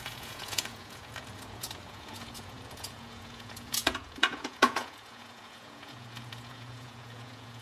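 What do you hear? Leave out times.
Hot pan juices sizzling around baked chicken pieces in a glass baking dish.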